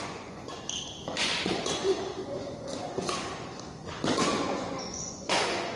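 Badminton rackets striking a shuttlecock in a rally: several sharp, echoing hits spread a second or more apart, ringing in a large hall.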